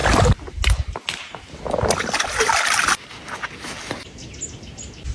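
Hands handling gear at the kayak, rustling with a paper towel and a knife, with two sharp clicks about a second in. The rustling stops suddenly after about three seconds, leaving quiet open air with a couple of faint high chirps.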